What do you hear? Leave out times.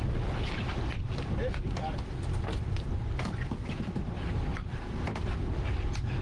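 Fishing boat's engine running with a steady low rumble, with scattered sharp clicks and knocks from the deck and tackle.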